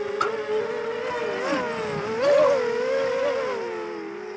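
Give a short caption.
Racing quadcopter's brushless motors and propellers whining in flight.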